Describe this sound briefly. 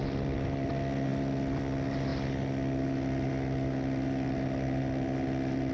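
Motorcycle engine, a 150 fitted with a 190 cc big-bore kit, running at a steady cruising speed with an unchanging pitch, with road and wind noise on the microphone.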